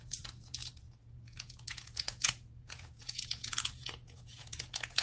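Foil wrapper of a Pokémon Sun & Moon booster pack crinkling and tearing as it is pulled open by hand, in irregular crackles with short pauses.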